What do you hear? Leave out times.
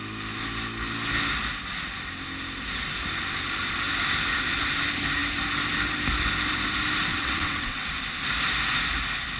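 A 1980 Honda CB250RS single-cylinder motorcycle engine, heard from on the bike.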